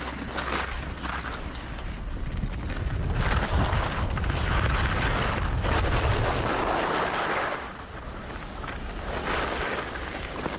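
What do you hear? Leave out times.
Wind rushing over an action camera's microphone while skiing downhill, with the skis hissing over packed groomed snow, swelling and fading with the turns.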